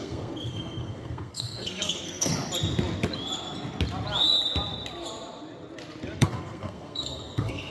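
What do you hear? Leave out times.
Indoor volleyball rally: sharp slaps of the ball off players' hands and arms, high squeaks of shoes on the wooden court, and players calling out, all echoing in the hall.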